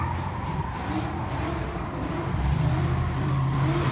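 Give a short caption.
Cars doing donuts: engines held at high revs, the pitch rising and falling, over continuous tyre squeal and skidding.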